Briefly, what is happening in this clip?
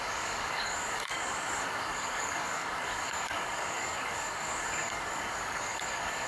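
Steady, high-pitched insect trill over faint outdoor ambience, broken by a few sharp clicks.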